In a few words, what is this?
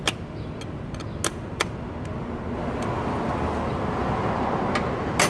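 wrench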